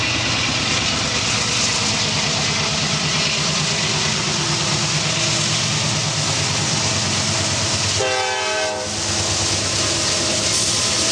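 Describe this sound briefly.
Two GE C40-8W diesel locomotives approaching slowly, their 16-cylinder engines working hard as the train labours up a grade. The engine drone grows steadily louder.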